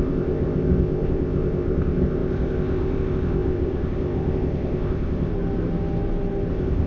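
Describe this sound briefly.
A farm machine's engine running steadily, heard from inside its closed cab, with a constant hum over the low drone.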